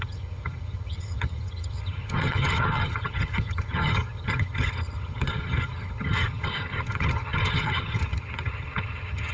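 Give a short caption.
A vehicle driving on a narrow paved road, heard through a camera mounted outside the vehicle: wind buffets the microphone over a low rumble.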